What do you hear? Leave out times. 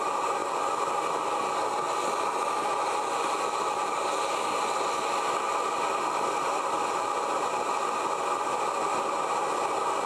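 Steady hiss of the propane burner heating the hot tube of a 1905 Reid 15-horsepower two-cycle oilfield engine, with no firing beat from the engine itself.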